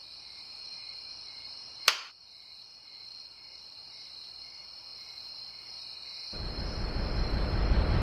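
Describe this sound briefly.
Crickets chirping steadily.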